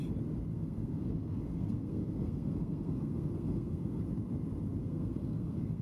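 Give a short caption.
Steady low rumble of engine and airflow noise inside the cabin of a Southwest Airlines Boeing 737 on descent, heard from a window seat over the wing.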